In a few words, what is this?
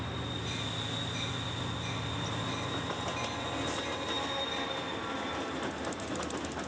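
freight train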